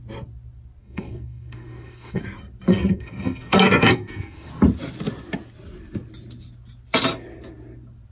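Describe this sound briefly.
Long aluminum mounting plates being shifted and set down on a fiberglass engine bed: a series of light knocks and scrapes of metal on fiberglass.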